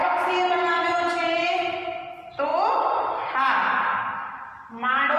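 A woman's voice speaking steadily, with two short pauses about two and a half and four and a half seconds in.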